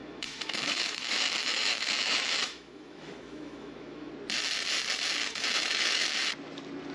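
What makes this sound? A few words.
welder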